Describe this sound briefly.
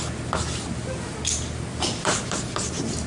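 Chalk writing on a blackboard: faint scratching strokes with sharp taps as the chalk strikes the board.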